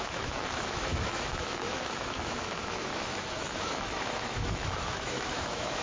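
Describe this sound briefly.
Steady rain falling, an even hiss with scattered drops, and a few brief low thumps.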